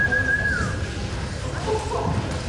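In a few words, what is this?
human whistle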